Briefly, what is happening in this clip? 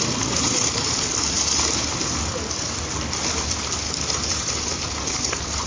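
Road traffic.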